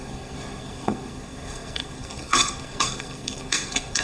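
Metal tongs clicking and knocking against a Crock-Pot's stoneware insert as a seared chuck roast is set into it: a soft knock about a second in, then four sharp clicks over the last two seconds.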